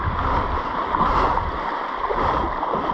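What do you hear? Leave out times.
Shallow seawater sloshing and lapping around the legs of an angler wading out, with an uneven low rumble of wind on the microphone.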